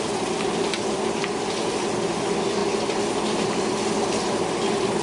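Seafood boil of shrimp and crab legs boiling in a pan on a gas burner: a steady bubbling hiss under a low steady hum. A couple of faint spoon clicks come about a second in.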